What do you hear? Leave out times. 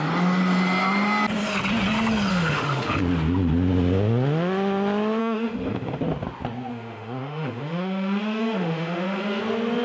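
Rally car engines revving hard through corners, the pitch swooping up and down with throttle lifts and gear changes.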